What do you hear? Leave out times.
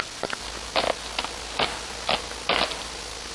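Footsteps crunching over leaf litter and twigs on the forest floor, a scatter of separate crackles and crunches.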